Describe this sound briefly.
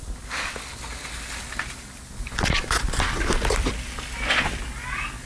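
A vehicle going past.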